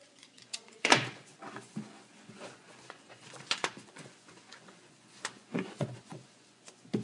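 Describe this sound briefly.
Dried newspaper papier-mâché shell being handled and turned, its stiff paper crinkling and rustling in irregular bursts.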